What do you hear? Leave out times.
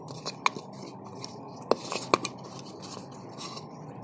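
A fork scraping and clicking against a mixing bowl while crumbly cookie dough is worked.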